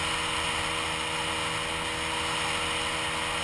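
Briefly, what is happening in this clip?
Lambretta scooter's AF Rayspeed Rapido 225 two-stroke engine running steadily at cruising speed.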